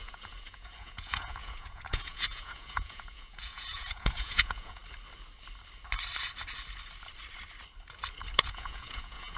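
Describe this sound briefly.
Snowboard sliding through snow, heard from a helmet-mounted camera.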